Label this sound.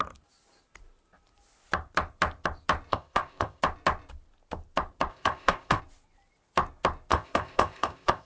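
knife chopping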